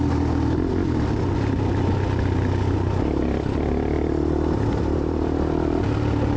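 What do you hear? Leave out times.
Single-cylinder off-road engine being ridden hard on a trail, its revs rising and falling again and again as the throttle is worked.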